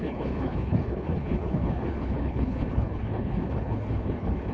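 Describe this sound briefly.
Passenger train running on the track: a steady rumble of wheels on rails with faint, irregular clicks.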